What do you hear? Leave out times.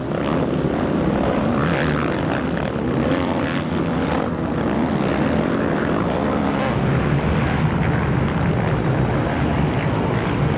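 Several motocross bikes' engines running hard at once as they race over the dirt track, blending into a steady, mixed engine drone.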